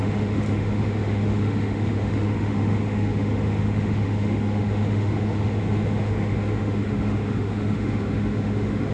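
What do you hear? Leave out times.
A steady low hum runs throughout.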